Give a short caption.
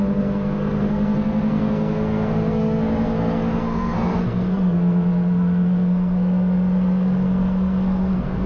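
Mini racing car's engine running hard at high revs.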